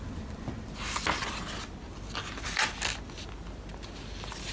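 Paper rustling as the thick pages of a handmade paper journal are handled and turned, with two short sharp paper flicks, one just over a second in and one near three seconds in.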